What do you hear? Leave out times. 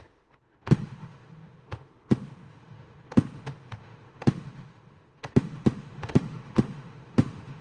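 Simulated fireworks from a computer fireworks program: shells bursting in sharp bangs with crackling tails.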